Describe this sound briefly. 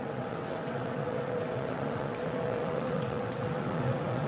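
Steady roar of a glassblowing studio's furnace and glory hole, with a steady hum and a few light clinks.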